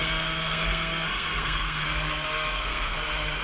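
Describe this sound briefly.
Go-kart engine running hard right behind the driver, its pitch climbing slowly along each straight and dropping back sharply as it slows for corners.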